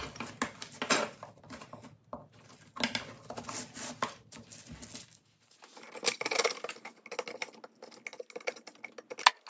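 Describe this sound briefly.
A small handheld rotary tool whines at high speed against rusty steel.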